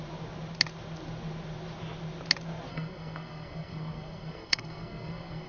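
Four sharp computer mouse clicks, spaced one to two seconds apart, over a steady low hum.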